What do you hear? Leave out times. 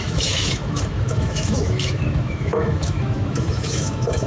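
Soaked, drained rice poured from a steel bowl into a steel pot of boiling water: wet splashing and bubbling, with a few sharp metal clinks of bowl against pot.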